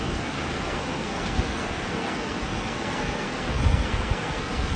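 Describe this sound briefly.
Wind buffeting the microphone outdoors in uneven low gusts, over a steady rushing hiss.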